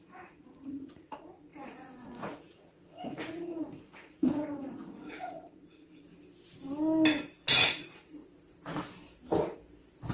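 Kitchen utensils clattering once, sharply and loudly, about seven and a half seconds in, with a few quieter knocks before it. Short voice-like sounds come and go in between.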